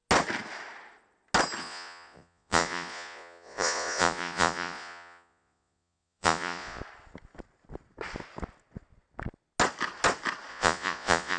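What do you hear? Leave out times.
A semi-automatic handgun fired in a string of shots, each a sharp crack with a short echo.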